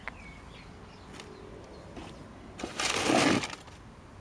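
A gritty scrape lasting about a second, about three seconds in: a resin orgonite puck sliding over rough paving stone.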